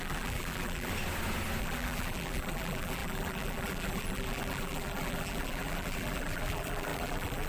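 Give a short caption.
Steady running noise of a moving vehicle heard from inside, a low rumble with faint engine or drivetrain tones that drift slowly in pitch.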